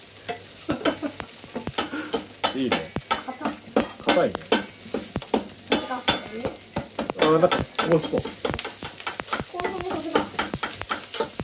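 A cooking utensil stirring food in a pan on the stove, knocking and scraping against the pan in many short, irregular clicks, over the steady hiss of the food frying.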